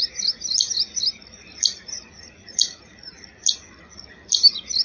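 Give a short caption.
Zitting cisticola (Cisticola juncidis) calling.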